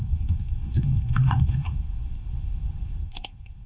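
Computer keyboard keys clicking faintly and irregularly as a word is typed, then a couple of sharper clicks near the end.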